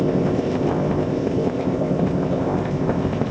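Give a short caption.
Motorcycle riding along a road, a steady rush of wind buffeting the microphone over the engine and tyre noise.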